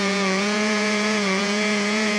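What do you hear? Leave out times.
Two-stroke chainsaw running at full throttle while cutting deep into a large log.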